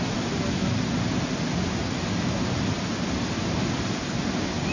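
Steady rushing roar of a high waterfall pouring down onto rock. About four and a half seconds in, a brief high whistle rises slightly, then holds.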